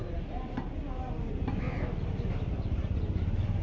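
A cleaver chopping beef on a wooden log block: two sharp chops about a second apart.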